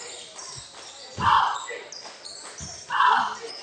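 A basketball bouncing on a hardwood gym floor: two loud bounces, about a second and a half apart, with voices in the gym.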